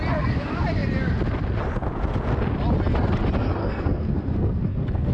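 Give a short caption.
Car being driven hard in a dirt-track race, engine working under load with heavy wind buffeting on a camera held out the driver's window and tyres on loose dirt.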